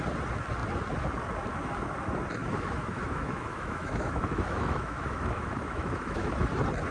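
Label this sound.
wind noise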